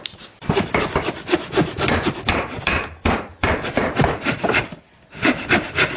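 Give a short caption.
A hand tool worked fast back and forth across wood, stroke after stroke, like sawing or rasping.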